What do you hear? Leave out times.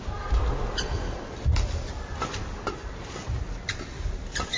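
Badminton rally: repeated sharp racket strikes on the shuttlecock, mixed with short squeaks of court shoes on the floor and low thuds of footwork.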